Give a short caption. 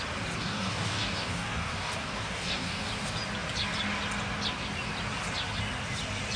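A small knife slicing a hand-held cucumber, a run of short crisp cuts as slices drop into a metal bowl, over a steady outdoor background noise.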